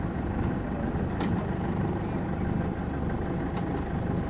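Boat engine idling with a steady low hum, and a single short click about one and a half seconds in.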